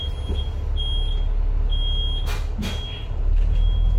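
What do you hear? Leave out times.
Double-decker bus's engine running with a steady low rumble, heard from the upper deck.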